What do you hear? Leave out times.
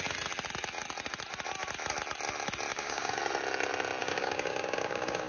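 Small four-stroke engine on a motorised bicycle firing on its first start, cranked over with an electric drill.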